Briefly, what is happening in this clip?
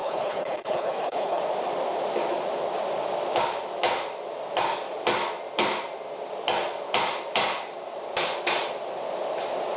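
Hammer striking wood framing at the top of a pocket-door rough opening.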